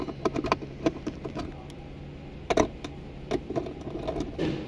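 Scattered clicks and knocks of 10 mm bolts being undone and handled in a 2014 Honda Accord's center console, the sharpest knock a little past the middle, over a steady low hum.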